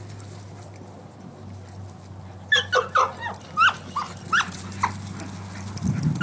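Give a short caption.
Two German shorthaired pointers yipping and barking in play: short clusters of high yelps.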